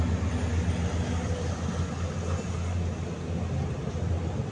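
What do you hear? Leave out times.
Heavy truck traffic.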